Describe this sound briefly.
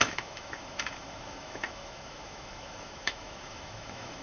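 Scattered light clicks and taps of small rubber stamps being picked out of a clear plastic storage box and set down on a table.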